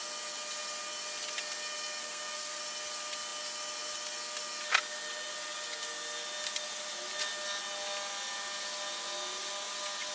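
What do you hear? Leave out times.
Steady whirring hiss with a constant hum from an electric fan running.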